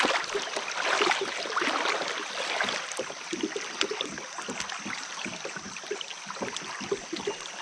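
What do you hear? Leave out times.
Close, continuous rush of river water, rippling and splashing unevenly with many small irregular surges.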